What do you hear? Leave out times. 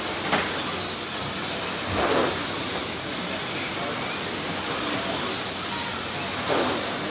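Radio-controlled touring cars racing on an indoor carpet track: their electric motors whine, rising in pitch again and again as the cars accelerate past.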